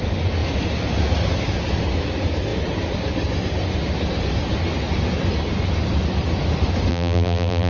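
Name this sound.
freight train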